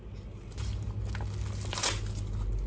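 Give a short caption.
Packaging being handled and opened: a plastic bubble mailer and a kraft paper padded mailer crinkling and rustling in several spells.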